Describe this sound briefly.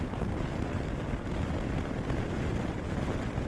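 Honda Biz 105 step-through motorcycle cruising on asphalt: steady engine, tyre and wind rush on the handlebar-mounted camera.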